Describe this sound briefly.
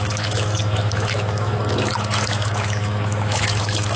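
Kayak being paddled: water trickling and dripping off the paddle blades, with scattered small splashes and clicks. A steady low hum runs underneath.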